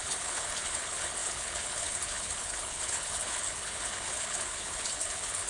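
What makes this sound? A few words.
rain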